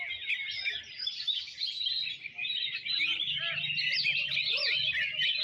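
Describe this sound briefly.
Many caged greater green leafbirds (cucak ijo) singing at once at a songbird contest: a dense chorus of overlapping chirps and whistles that never lets up.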